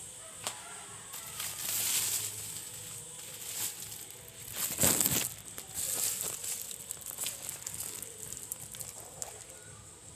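Woven plastic sack crinkling and rustling as it is handled and pulled open, in uneven rustles, the loudest about four and a half seconds in.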